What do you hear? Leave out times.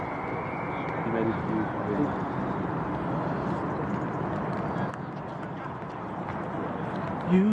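Indistinct talking of spectators and players at a rugby match during a stoppage in play, a steady murmur of voices with no clear words.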